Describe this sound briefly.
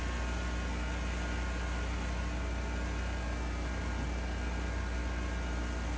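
Lawn mower engine running steadily at an even speed, with no change in pitch.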